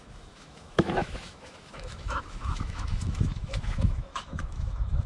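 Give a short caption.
Small three-pronged hand cultivator scratching and raking through loose potting soil in a wooden raised bed, with irregular scrapes and a few sharp knocks.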